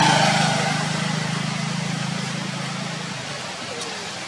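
A motor vehicle's engine hum passing by, fading steadily and gone about three seconds in.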